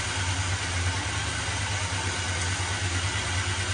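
The 1981 GMC pickup's engine idling steadily, a low even hum with a fine regular pulse.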